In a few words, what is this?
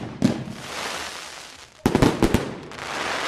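fireworks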